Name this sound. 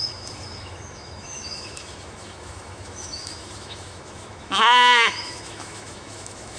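sheep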